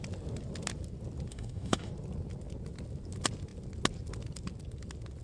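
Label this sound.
wood fire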